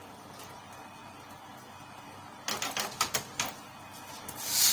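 Canon MP287 inkjet printer's mechanism running after power-on, the P03 error now cleared: a steady low motor hum, then a quick run of clicks and clacks a little under three seconds in. Near the end, a sheet of paper rustles.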